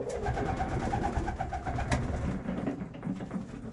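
Domestic pigeons cooing in a loft, one giving a quick pulsing run of notes through the first half, with two sharp clicks.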